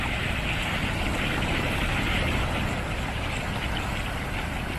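Snowmelt stream running and splashing down bare rock slabs: a steady, soft rush of water.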